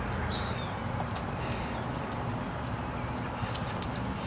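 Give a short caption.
Small songbirds chirping and trilling: scattered short, high chirps and several runs of quickly repeated notes. Beneath them is a steady low background rumble, with a few short ticks.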